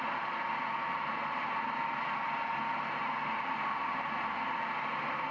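Nagema bowl cutter running at a steady speed, its rotating knives chopping meat in the turning bowl into sausage mix for gothaj. A loud, even whir that does not change.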